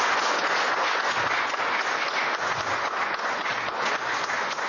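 Audience applauding: many people clapping at once in a dense, steady patter that eases slightly near the end.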